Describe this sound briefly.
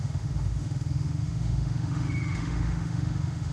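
Motorbike engine running steadily at a low rumble.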